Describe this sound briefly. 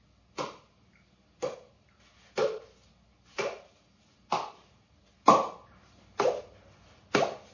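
Cupped-hand 'water drop' claps: each clap is a sharp pop with a short hollow tone, like a drop falling into water.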